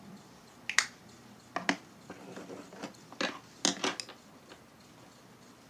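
Makeup cases and tools being handled and set down: a run of about ten sharp clicks and taps, the loudest about a half and one and a half seconds in.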